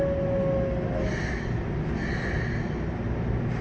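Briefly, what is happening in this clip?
Keikyu 600 series train heard from inside the car.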